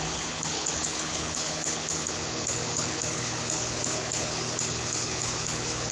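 Grooming scissors snipping a dog's coat around the head, in a run of quick, sharp snips about four a second that starts about half a second in. Under them is a steady hum.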